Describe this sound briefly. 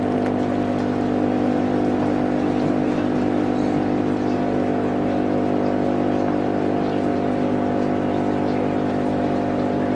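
Aquarium aeration running steadily: air bubbling up from an airstone in the water over the constant hum of the air pump.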